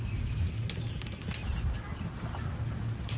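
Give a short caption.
Raw steak pinwheel sizzling as it is laid on a hot cast-iron flat-top griddle over charcoal.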